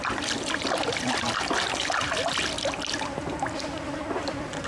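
Hands rinsing a squid in stream water: irregular splashes and drips, busiest in the first three seconds, over the steady trickle of the running stream.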